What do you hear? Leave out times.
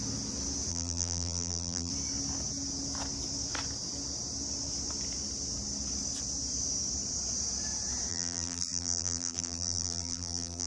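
Insects chirring outdoors in a steady high-pitched drone.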